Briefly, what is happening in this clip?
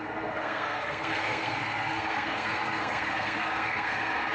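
Steady mechanical noise from tyre retreading machinery as the mould holding a tractor tyre is opened.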